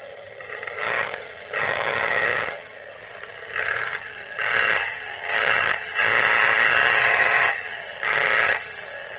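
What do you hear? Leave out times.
The twin McCulloch 5.3 cubic-inch converted chainsaw two-stroke engines of a vintage 1962 Bug kart revving hard under throttle in repeated short bursts. The pitch falls each time the throttle is lifted.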